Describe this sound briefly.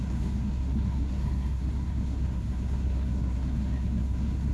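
Freshly rebuilt Mercruiser 170 3.7-litre four-cylinder marine engine starting.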